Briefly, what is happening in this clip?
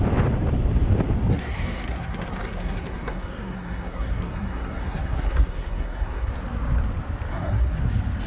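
Wind buffeting a handlebar-mounted camera's microphone and road rumble while riding a road bike.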